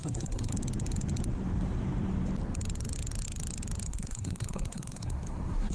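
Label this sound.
fly reel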